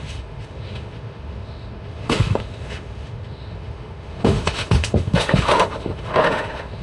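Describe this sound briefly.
A log being chopped and split on a wooden block.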